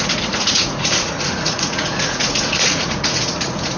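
Foil card-pack wrapper crinkling and crackling in quick, irregular bursts of rustle as it is squeezed and pulled at by hand to tear it open.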